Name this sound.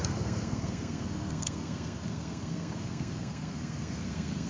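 traffic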